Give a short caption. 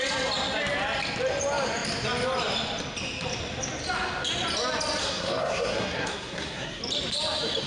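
A basketball game on an indoor hardwood court: the ball bouncing repeatedly on the floor amid indistinct shouts and calls from players, all echoing in a large gym.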